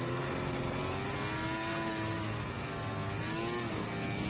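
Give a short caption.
Pickup truck engines run hard in a run of short clips. A diesel pickup revs as it spins through snow with black exhaust smoke.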